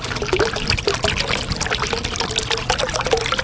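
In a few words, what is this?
pouring water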